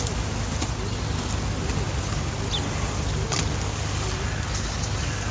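Inline skate wheels rolling on a concrete skatepark bowl, with a sharp clack about three seconds in as the skates reach the top of the wall, over a steady low background rumble.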